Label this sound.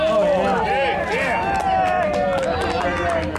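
baseball bat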